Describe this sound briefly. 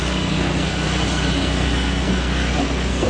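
Multi-rip saw line running steadily while boards are fed through on powered rollers and ripped into strips: a loud, constant machine drone with a deep hum underneath and a few faint knocks.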